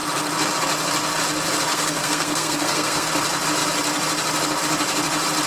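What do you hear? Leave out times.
Bobcat M611 skid-steer's belt-and-pulley transmission and chain drive, turned by an electric motor, spinning steadily: a continuous mechanical whir with a constant hum.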